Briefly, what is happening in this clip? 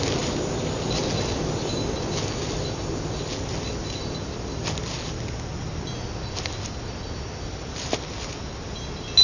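Outdoor ambience.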